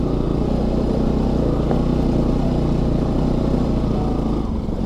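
Motorcycle engine running at steady revs while the bike is ridden over a rough, rocky dirt track.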